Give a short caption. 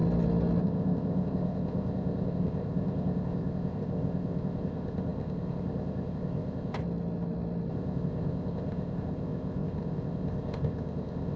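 Steady machine hum, unchanging in pitch, with a few faint clicks and taps from helmets being handled.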